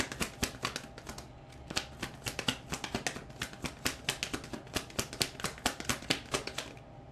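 A deck of tarot cards being overhand shuffled by hand, the cards slapping and riffling against each other in a quick run of light clicks, about five a second, that stops about six and a half seconds in.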